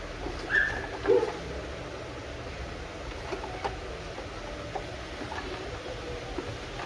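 A cardboard toy box being handled: two short squeaks of cardboard rubbing on cardboard, about a half and one seconds in, as the outer sleeve slides, then light taps and rustles of fingers on the box.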